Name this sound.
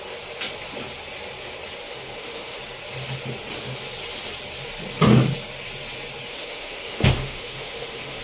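water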